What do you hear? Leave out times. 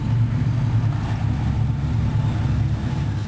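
Steady low drone of a vehicle engine running, unchanged throughout.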